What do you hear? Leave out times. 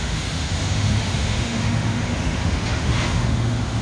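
Steady low rumble of street traffic.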